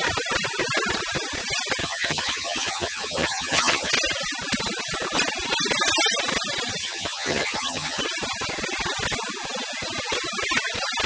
Kolhapur, Rankala lake, Infernal swing
India, Maharashtra, Kolhapur, Park, Swing, Children